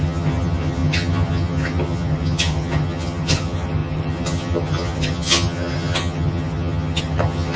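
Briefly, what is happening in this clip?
Cooked snow crab legs being cracked and pulled apart by hand: scattered sharp shell cracks and snaps.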